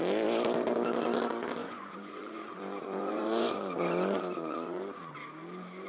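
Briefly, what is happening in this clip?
Nissan Silvia S14's SR20 four-cylinder engine revving up and falling back in repeated surges as the car drifts.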